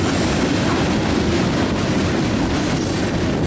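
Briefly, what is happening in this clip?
Two freight trains rolling past on adjacent tracks: a steady loud noise of freight car wheels running on the rails.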